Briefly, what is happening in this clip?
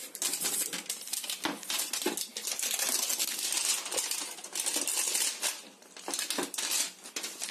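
Hands unwrapping and opening a shrink-wrapped cardboard box of poster paints: the plastic wrap crinkles and the cardboard rustles, with many sharp clicks and clinks.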